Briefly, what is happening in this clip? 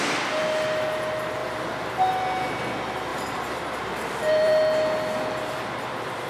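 Railway station platform ambience with train noise.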